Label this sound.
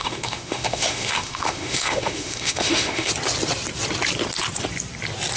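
crunching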